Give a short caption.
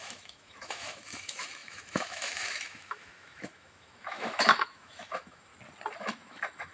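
A long-poled harvesting sickle working at an oil palm's crown: irregular scrapes and knocks as it is pulled against the fronds.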